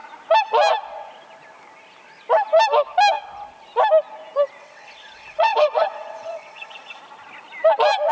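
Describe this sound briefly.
A flock of whooper swans calling: many short calls from several birds overlapping one another.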